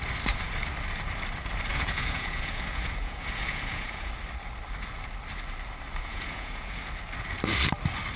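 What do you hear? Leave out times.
Land yacht rolling across a dry lake bed: a steady low rumble of the wheels on the hard ground, mixed with wind on the camera microphone. A handful of sharp knocks from the frame and rigging.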